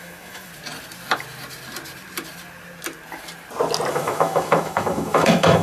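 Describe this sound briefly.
Metal F-clamp being fitted and tightened on a wooden fence.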